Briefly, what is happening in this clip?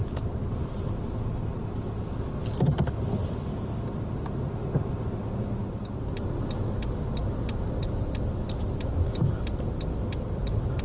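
Car engine and road rumble heard from inside the cabin.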